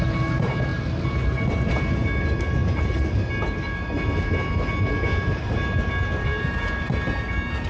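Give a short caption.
Passenger cars of an excursion train rolling past over a steady low rumble.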